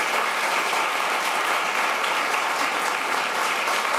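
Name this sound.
applause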